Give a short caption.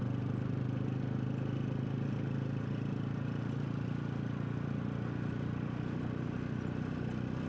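Engine running and road noise of a vehicle in motion, heard from on board.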